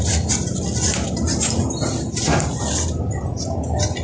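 A cloth rag wiping and scrubbing inside a plastic license-plate light housing from a VW Beetle, held close to the microphone: a run of irregular short rubbing strokes with a soft hiss.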